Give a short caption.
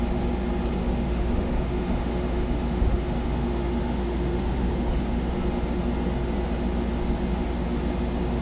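A steady, unbroken low hum of background machinery, such as an air conditioner or fan running, with a few faint high ticks.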